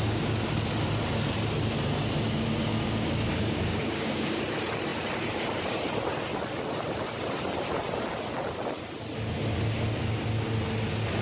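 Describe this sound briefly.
Wind and water rushing past the hull of a Sea Ray 330 Sundancer under way.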